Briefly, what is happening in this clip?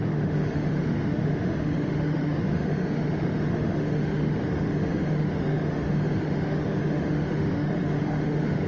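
Rolls-Royce Trent 800 engines of a Boeing 777-200ER heard from inside the cabin, running steadily at low power before takeoff.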